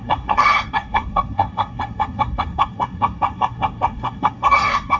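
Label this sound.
chicken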